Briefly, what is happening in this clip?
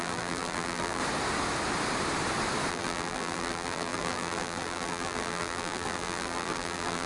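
The Merced River in powerful high flow, whitewater rapids rushing over and around boulders just below the bridge: a loud, steady rush of water with no let-up.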